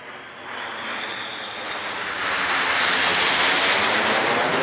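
Red Arrows formation of BAE Hawk jet trainers flying overhead with a steady jet roar. The roar swells about a second in and is loudest over the second half.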